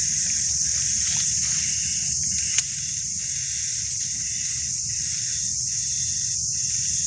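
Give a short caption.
Insects buzzing steadily and high-pitched in the surrounding vegetation.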